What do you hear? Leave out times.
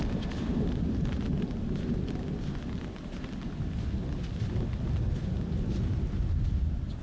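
Long, low rumble of rolling thunder in a rainstorm, with wind buffeting the microphone and a faint hiss of rain above it.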